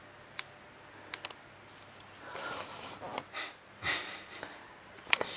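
Warthogs snuffling and snorting as they root and feed on fallen marula fruit, with a few sharp clicks in the first second and a half and short noisy breaths in the second half.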